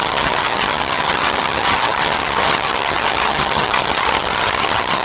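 Steady rain falling on a camping shelter and its clear urethane window, heard from inside, with a constant hiss and many small individual drop ticks.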